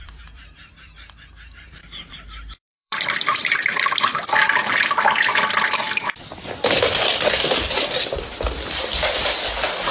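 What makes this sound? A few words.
faucet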